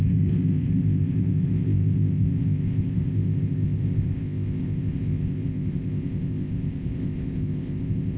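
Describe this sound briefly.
Jet airliner cabin noise heard from a window seat while climbing after takeoff: a steady, loud, low rumble of the engines and airflow with a faint hiss above it.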